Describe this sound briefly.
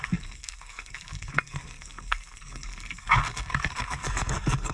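Underwater sound on a rocky reef.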